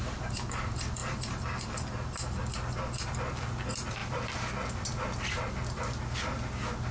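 Grooming scissors snipping repeatedly through an Airedale Terrier's leg coat, quick irregular snips a few times a second, over a steady low hum.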